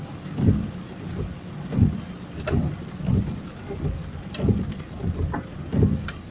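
Heavy rain falling, heard from inside a slowly moving vehicle behind a rain-spattered windscreen: a steady hiss with a low thump about every second and a half and a few sharp ticks of drops.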